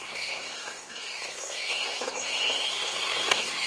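Electric drive motor and gears of an RC scale crawler truck whining as it crawls over dry leaves, with a steady high whine held for about a second past the middle, against a light crackle of leaves.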